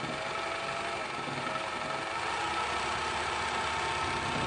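Elna Supermatic SU 62C sewing machine running steadily, sewing a cam-driven squarish pattern stitch, its motor pitch wavering slightly; it stops just before the end.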